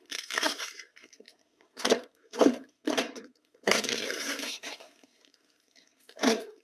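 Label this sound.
plastic wrap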